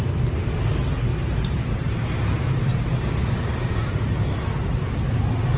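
A steady low rumble of background noise with no clear pitch, and a few faint clicks.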